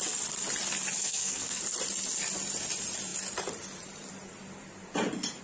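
Fish pieces sizzling as they fry in hot oil in a kadai, the sizzle fading away about three and a half seconds in as the last golden-brown pieces are lifted out. A metal spatula clicks against the pan a few times, with a louder double clank near the end.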